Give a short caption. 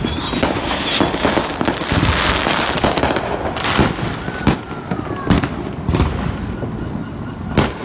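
Consumer fireworks going off: many sharp bangs in irregular succession, with stretches of crackling hiss between them.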